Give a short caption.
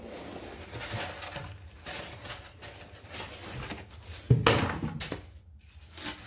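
Cardboard shipping box and its packing being handled: irregular rustling and scraping of cardboard with a few soft knocks.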